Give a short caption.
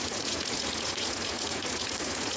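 Steady rain shower: an even hiss with many sharp hits of single drops landing close by.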